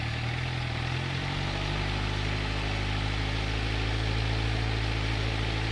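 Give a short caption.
Vehicle engine idling steadily.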